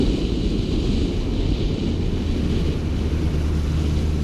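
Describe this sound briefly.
Honda CB600F Hornet's inline-four engine running under way, its pitch rising and falling with the throttle.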